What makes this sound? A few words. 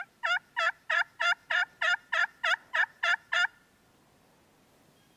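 turkey call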